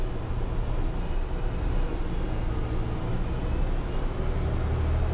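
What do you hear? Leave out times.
Inside a 2015 Gillig Advantage transit bus under way: a steady low drone from the engine and drivetrain.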